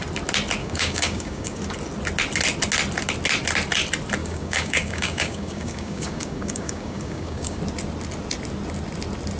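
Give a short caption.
Prairie dog crunching food held in its paws.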